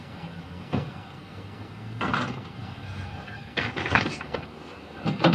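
A wooden shop door with glass panes knocking and rattling as it is handled, in several short clatters over a few seconds.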